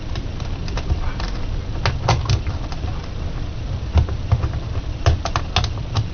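Light, scattered clicks and rustles of hands handling electrical wire and cable while connecting a wire end at a terminal, with a small cluster of clicks about two seconds in and several more between four and six seconds.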